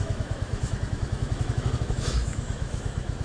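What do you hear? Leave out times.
Royal Enfield motorcycle engine running under way, with a low, fast pulsing note. It swells louder several times as the throttle opens and the revs rise.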